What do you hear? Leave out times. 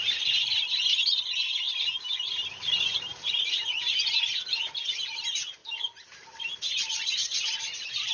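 A large flock of budgerigars chattering and squawking all at once in a dense, shrill din.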